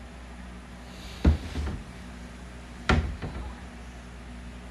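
Kitchen cabinet door knocking open and shut: two sharp knocks, about one and a half seconds in and again about three seconds in, each followed by a few smaller knocks.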